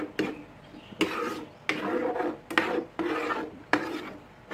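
Spoon scraping and stirring through mince and sliced hot dog in sauce in a frying pan: a run of about eight rasping strokes, one every half second or so.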